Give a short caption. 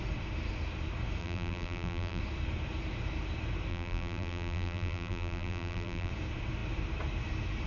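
Steady cab noise of an NS VIRM double-deck electric train under way: a constant low rumble from the running gear with a steady hum over it.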